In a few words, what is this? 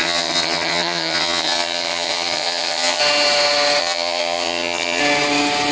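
thickness planer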